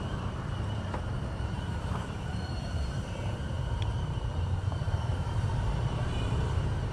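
Steady low rumble of wind on the microphone and tyre noise from an e-bike rolling along a paved street.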